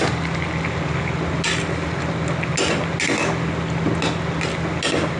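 A flat metal spatula stirring a wet spinach-and-paneer mixture in a stainless steel pot, scraping and clinking against the pot's side and bottom about eight times at an uneven pace. A steady low hum runs underneath.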